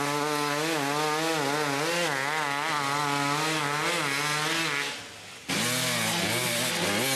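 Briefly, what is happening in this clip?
Two-stroke enduro dirt bike engines revving hard, the pitch swinging up and down again and again as the throttle is worked.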